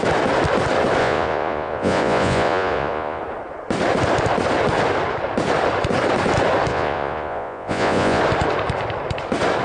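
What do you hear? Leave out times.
Fireworks going off in a continuous barrage: rapid volleys of bangs and cracks as shots launch and burst.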